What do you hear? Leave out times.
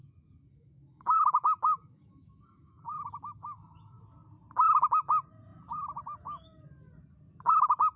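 Zebra dove (perkutut) cooing.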